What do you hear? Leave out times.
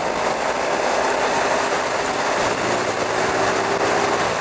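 Motorcycle riding at road speed heard from a bike-mounted camera: heavy wind rush over the microphone with the engine's steady hum underneath.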